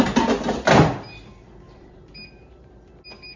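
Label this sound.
air fryer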